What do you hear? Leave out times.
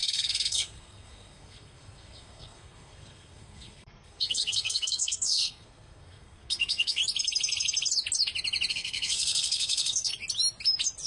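European goldfinch singing.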